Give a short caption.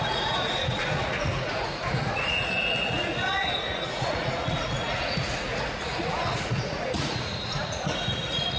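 Volleyball match in a large, echoing gym: a ball bouncing and being struck, sneakers squeaking on the hardwood court, and voices calling across the hall.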